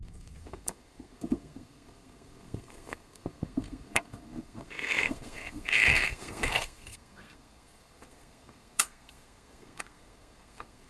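Handling noise from the power cord being pushed into the back of a desoldering station: a very loud distorted bang right at the start that cuts off abruptly, then scraping, rustling and scattered clicks, with one sharp click near the end.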